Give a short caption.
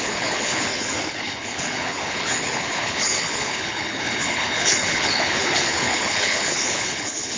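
Container freight train passing close by at speed: steady loud rolling noise of steel wheels on the rails and wagons rattling, with a high hiss.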